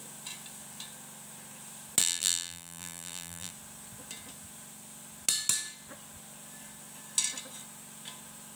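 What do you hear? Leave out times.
Claw hammer striking a cold chisel set against a grass-trimmer line plate.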